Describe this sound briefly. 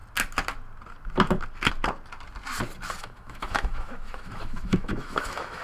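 Cardboard box sleeve being handled and slid off a wooden box.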